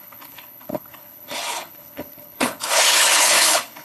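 Cordless screw gun unscrewing a screw from a TV's chassis: a short blip of the motor, then a run of about a second.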